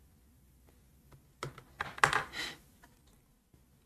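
A few short, soft clicks about halfway through an otherwise very quiet stretch.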